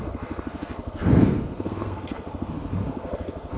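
Suzuki DR-Z400's single-cylinder four-stroke engine idling with a steady, even putter. A brief louder noise comes about a second in.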